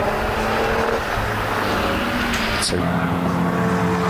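A GT race car's engine is heard as the car approaches and passes trackside, a steady engine note under the noise of the circuit.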